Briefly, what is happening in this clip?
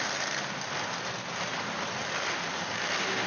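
Monster truck engines revving and running.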